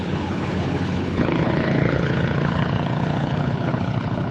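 A motor vehicle engine running at a steady speed amid road noise, after about a second of a low steady hum at the start.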